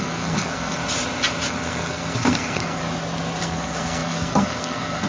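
A steady low hum, with a few light knocks and clicks as a metal concealed hinge is handled and set into its cup hole in a plywood door panel.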